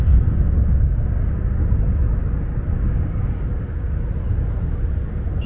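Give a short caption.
Steady city street traffic rumble.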